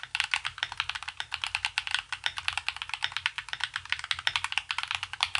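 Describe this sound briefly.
Fast, steady typing on a modded Akko 3098B mechanical keyboard with lubed Akko POM Pink linear switches, POM keycaps, foam and tape mods: a dense stream of keystrokes with a few short breaks.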